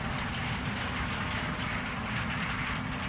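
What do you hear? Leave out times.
John Deere S780 combine running at harvest load as it cuts corn: a steady machine noise that eases slightly as the combine draws away.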